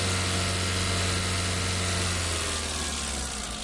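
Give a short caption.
Car petrol engine revved by hand at the throttle body.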